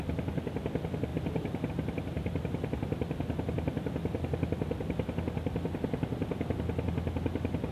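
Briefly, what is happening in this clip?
Steady low mechanical hum with a fast, even flutter, like a motor running without change.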